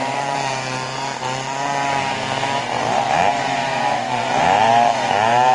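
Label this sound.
chainsaw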